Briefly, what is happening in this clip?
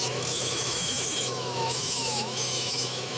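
Electric angle grinder with a sanding disc grinding steel in repeated passes, its motor whine wavering in pitch as the disc is pressed on and eased off, with short pauses between passes.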